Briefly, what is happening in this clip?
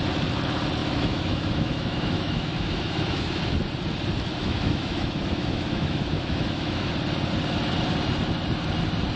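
Road vehicle driving steadily, with wind rushing over the microphone and the engine humming underneath.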